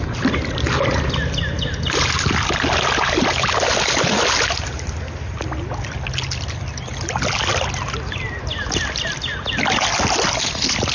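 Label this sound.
splashing water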